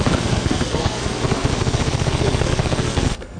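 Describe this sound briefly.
Experimental sound-design soundtrack.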